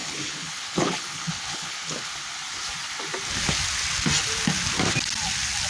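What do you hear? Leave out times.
Nopales, onions and chiles sizzling on a hot metal griddle over a wood fire, with metal tongs clicking and scraping against the griddle as they are turned.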